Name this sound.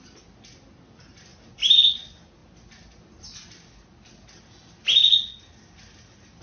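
canary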